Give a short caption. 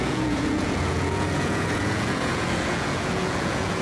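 Road traffic noise.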